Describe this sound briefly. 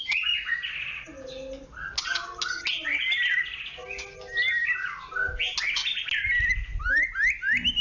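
White-rumped shama (murai batu) singing loudly: a fast, varied run of whistled rising and falling phrases broken by harsh, rapid rattling notes, with only short pauses.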